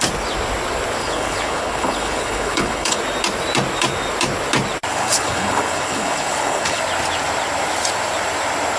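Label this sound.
hand tool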